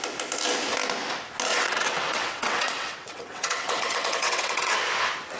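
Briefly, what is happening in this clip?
Plastic door moisture shield being peeled off the door frame and crumpled, an irregular run of rustling and crackling with many sharp clicks.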